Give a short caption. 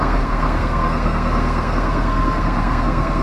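A heavy truck's engine running steadily.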